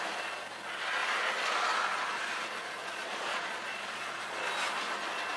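Freight train cars rolling past on the track, a continuous noise of wheels and cars that grows louder about a second in.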